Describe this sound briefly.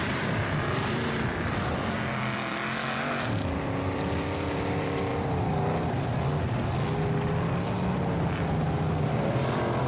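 Lifted mud truck engines running at high throttle through deep mud, the pitch rising and falling as the throttle is worked.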